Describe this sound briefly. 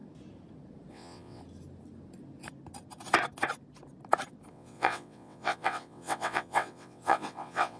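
A kitchen knife slicing peeled garlic cloves on a wooden chopping board: a run of sharp, irregular taps as the blade goes through the clove and strikes the board. Later come two brief, louder scraping bursts.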